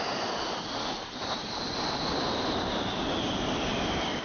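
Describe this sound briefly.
Snow tube being towed along the snow by a tube-tow lift: a steady rushing noise, over which long whistling tones slowly glide up and down in pitch.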